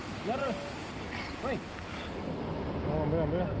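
Steady noise of road traffic passing overhead, with a low rumble building from about halfway through as a vehicle goes by, under short shouts.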